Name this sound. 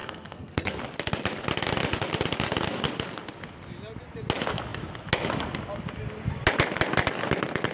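rifle volley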